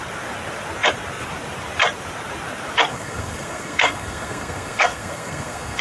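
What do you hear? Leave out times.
Clock ticking steadily.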